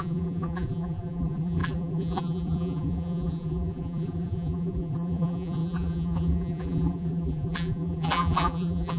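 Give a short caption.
Light clicks and taps of plastic paint bottles and cups being handled while acrylic paint is layered into a cup.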